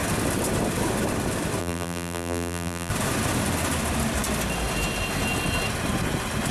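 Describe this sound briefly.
Yanmar AW82V combine harvester running steadily, its engine and V-belt and pulley drive turning.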